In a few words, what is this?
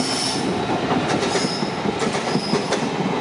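train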